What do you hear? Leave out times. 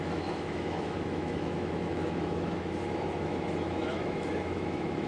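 Cabin sound of an Orion VII Next Generation diesel-electric hybrid transit bus under way: a steady drivetrain hum with several whining tones and road noise.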